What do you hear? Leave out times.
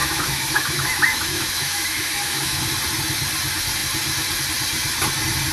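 Bambu Lab A1 mini 3D printer printing: a steady fan hiss and low hum, with the stepper motors whining in shifting tones as the print head moves.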